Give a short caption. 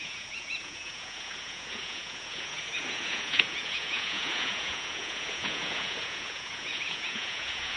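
African elephants wallowing in a muddy waterhole, with bursts of splashing water, and small birds calling in short chirps now and then.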